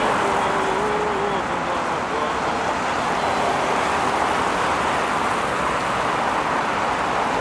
Невский пр., Санкт-Петербург, Россия - Nevsky Prospect
Nevsky Prospect, December 20, recorder - zoom f4, by M.Podnebesnova